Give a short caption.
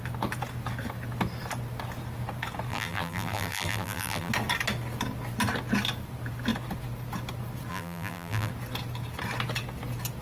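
Plastic centre-console trim of a BMW E46 being handled and clipped back in.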